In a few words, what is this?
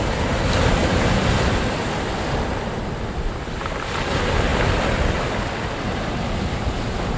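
ocean waves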